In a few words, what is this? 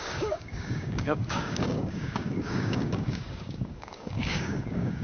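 wind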